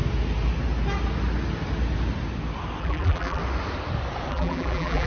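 Road traffic: a steady rumble of cars passing on a busy multi-lane road.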